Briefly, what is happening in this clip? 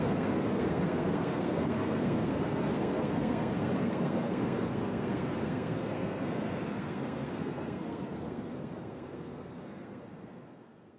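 Ocean surf breaking on a sandy beach, a steady loud rush with wind buffeting the microphone.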